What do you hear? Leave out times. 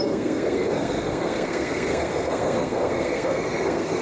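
Steady rush of a moped on the move: engine running at an even pace, mixed with wind on the microphone.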